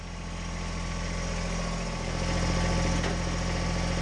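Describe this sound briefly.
Kubota BX sub-compact tractor's diesel engine idling steadily.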